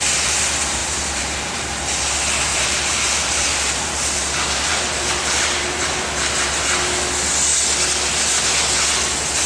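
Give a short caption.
A torch working steel.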